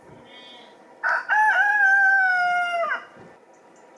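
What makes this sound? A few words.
rooster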